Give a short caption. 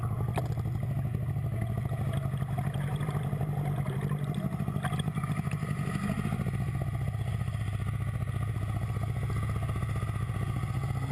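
An engine running steadily with a droning hum.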